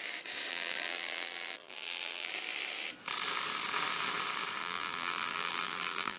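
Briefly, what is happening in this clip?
Wire-feed (MIG) welder arc crackling and hissing as studs are welded onto a steel beam.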